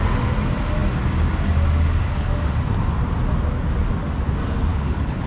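Steady city road traffic: a continuous rumble of car and motor scooter engines passing on the street.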